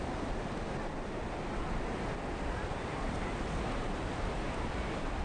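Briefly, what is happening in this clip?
An A-10 Thunderbolt II's twin TF34 turbofan engines in flight, heard as a loud, steady rushing roar.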